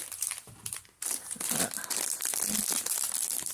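A makeup brush's wrapper being crinkled and torn open: dense crackling in two spells, a short pause about half a second in, the second spell louder.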